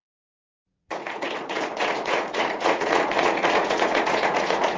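Crowd applause, many hands clapping densely and irregularly, starting suddenly about a second in.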